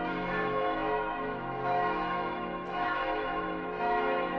Sound of the Bells of the Jesuit Church recorded in a backyard close by. Recorded with a Sound Devices 702 field recorder and a modified Crown - SASS setup incorporating two Sennheiser mkh 20 microphones.